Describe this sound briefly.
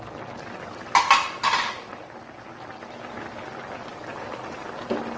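Spinach and chayote soup bubbling at a boil in a steel pot.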